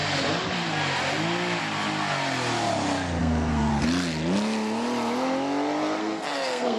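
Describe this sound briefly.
Classic Porsche 911 rally car's flat-six engine at racing revs, its pitch climbing and dropping again and again with the gear changes as it passes close.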